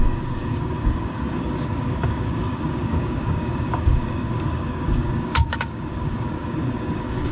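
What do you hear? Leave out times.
Steady mechanical hum of a small motor or fan with a constant faint whine and a few light knocks.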